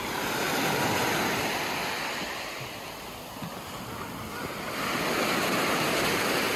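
Small sea waves washing up onto a shore of sand and fine shingle and drawing back, in two surges: one about half a second in and a longer one around the middle to near the end.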